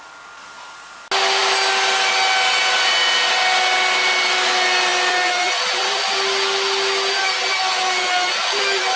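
Spindle moulder cutting a curved plywood piece fed along its fence. It comes in suddenly about a second in, after a quiet start, as a loud, steady machine whine with cutting noise. The pitch wavers and dips briefly a few times as the wood is pushed past the cutter.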